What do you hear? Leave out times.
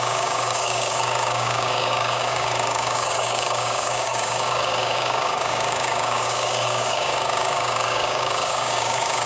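Benchtop belt-and-disc sander running steadily with a low motor hum and a dense sanding hiss as the edge of a leather sheath is pressed to the belt.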